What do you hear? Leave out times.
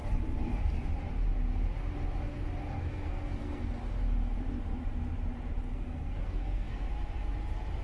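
Route bus on the move, heard from on board: a steady low rumble of engine and road noise, with the engine note shifting in pitch now and then.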